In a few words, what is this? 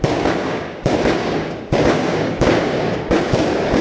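fireworks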